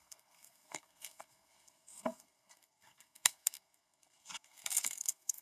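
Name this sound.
knife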